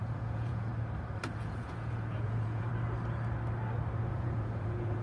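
Piston aircraft engine running steadily on the airfield, a low even drone, with a single sharp click about a second in.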